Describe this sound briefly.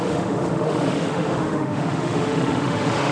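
Long, sustained breaths blown close into a honeysuckle-bark tinder bundle holding a char cloth ember, coaxing the ember into flame, with short pauses between breaths. A steady low hum runs underneath.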